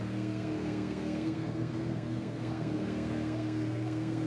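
Engine of a lifted Chevrolet square-body mud truck on tractor tyres running hard at fairly steady revs, with a slight dip in pitch around the middle, as it drives across the mud track.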